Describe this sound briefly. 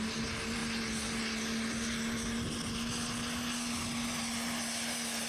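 Diesel pickup truck pulling a sled under full load: a loud, steady engine drone with a heavy turbo hiss over it.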